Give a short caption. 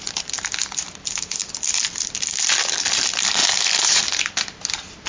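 Thin clear plastic wrap being peeled and crumpled off a small hard-drive enclosure.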